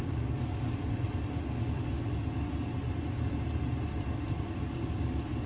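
A steady low rumble of machine-like noise, with a wooden spoon stirring cooked bulgur and lentils in a pot on top of it.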